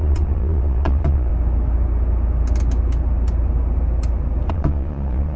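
Steady low rumble inside a BMW G20 3 Series cabin, with a scattering of light, sharp clicks and taps.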